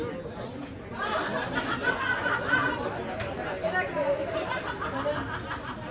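Indistinct chatter of several voices talking over one another, louder from about half a second in: football players and coaches talking during a break in play.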